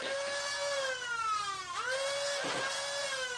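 Nerf Rapidstrike foam-dart blaster firing in three-shot burst mode. Its flywheel motors whine at speed while darts fire with sharp clacks about half a second in. The whine then slides down as the flywheels coast. About two seconds in, the flywheels spin up again for another burst, which fires and winds down near the end.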